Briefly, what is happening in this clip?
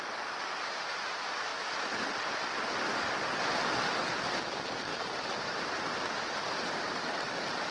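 Steady rush of airflow over the camera microphone on a microlight trike in flight.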